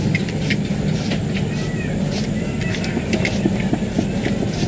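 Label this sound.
battery casing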